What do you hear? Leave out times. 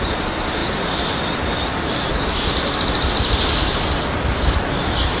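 Songbirds chirping in short high notes over a steady hiss of outdoor ambience.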